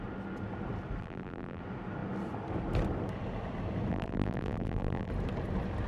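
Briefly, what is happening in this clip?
Steady engine and tyre noise of a car driving past a column of heavy military trucks and armoured vehicles, heard from inside the car.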